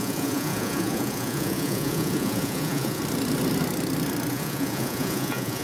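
Small engine of a motorized rail handcar running steadily as the handcar travels along the track.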